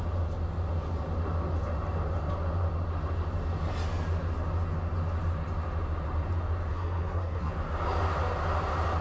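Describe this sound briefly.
Prague tram running, heard from inside the car: a steady low hum and rumble of the motors and wheels on the rails.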